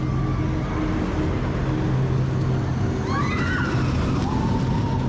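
A steady low mechanical hum, with a brief wavering cry a little past halfway.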